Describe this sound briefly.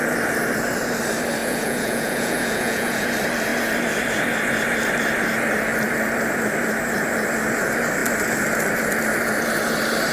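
Kitchen torch burning with a steady hiss as its flame is played over the sugar topping of a crème brûlée, melting and caramelizing it.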